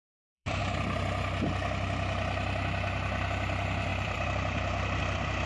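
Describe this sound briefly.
Tractor engine idling steadily, an engine sound laid over the footage, with no change in pitch or speed.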